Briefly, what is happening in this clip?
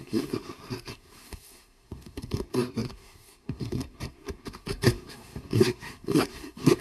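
SOG Flashback Mini folding knife's AUS-8 stainless blade shaving curls off a stick of dry wood to make a feather stick.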